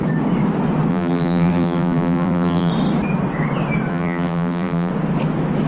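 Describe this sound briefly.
Outdoor garden ambience over a steady low rumble: small birds chirping and trilling.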